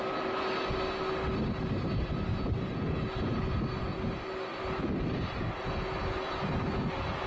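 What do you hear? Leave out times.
Airbus A350-900's Rolls-Royce Trent XWB engines at takeoff thrust through the takeoff roll and climb-out: a loud, steady jet roar with a high fan whine over it. Strong wind buffets the microphone.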